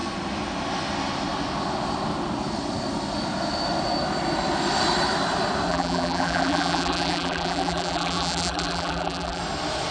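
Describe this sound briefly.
Jet airliner landing and rolling out along the runway.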